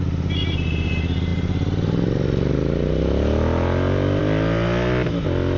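Royal Enfield 650 parallel-twin engine heard from the rider's seat, accelerating with its pitch rising steadily for a few seconds. About five seconds in, a gear change cuts the revs abruptly and the gearbox drops into a false neutral; the engine then runs on without pulling, its pitch slowly sinking.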